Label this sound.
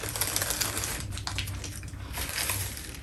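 wrapper handling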